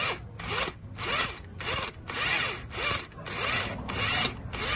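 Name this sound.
electric drill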